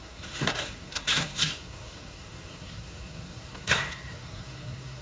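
Metal clanking as the steel sections and wire cooking grate of a Weber Smokey Mountain smoker are fitted together: a quick run of clatters about half a second to one and a half seconds in, then one sharp clank about four seconds in.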